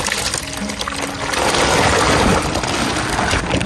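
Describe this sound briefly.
Water pouring and trickling, rising and falling in level.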